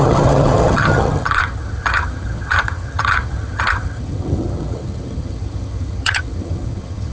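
A steady background noise cuts off just under one and a half seconds in. Then come computer keyboard clicks: about six sharp key presses roughly half a second apart, and one more click a couple of seconds later.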